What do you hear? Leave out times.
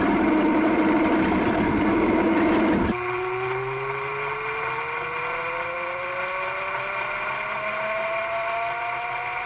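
Electric go-kart running on a car alternator used as its motor, with a chain drive: a whine that rises and falls in pitch with speed.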